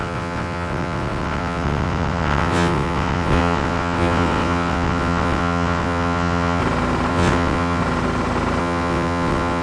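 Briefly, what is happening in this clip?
Tractor engine running steadily.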